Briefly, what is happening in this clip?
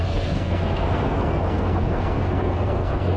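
Boat motor running steadily, with wind on the microphone.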